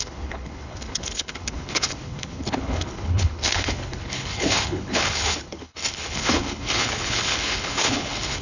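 A thin plastic bag packed with chopped herbs crinkling and rustling as it is handled, with many sharp, irregular crackles.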